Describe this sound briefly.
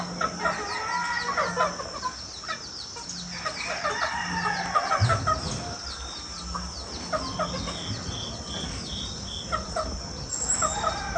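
Chickens clucking and roosters crowing at a distance, many short calls overlapping, with a faint steady high whine underneath.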